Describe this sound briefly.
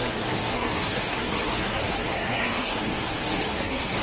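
Steady rushing noise of fast-flowing floodwater surging along a flooded street.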